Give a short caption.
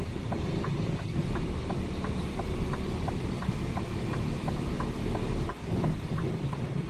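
Heavy lorry's diesel engine running steadily as the truck creeps along a rough site road.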